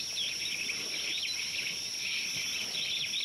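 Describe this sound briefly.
Bush ambience: a dense, continuous chorus of insects and chirping birds, with a steady high-pitched whine above it.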